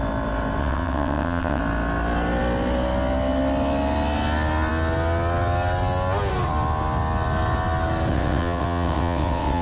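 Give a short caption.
Sport motorcycle engine under way on a track lap, its revs rising and falling with the throttle, with wind rumbling over the bike-mounted camera.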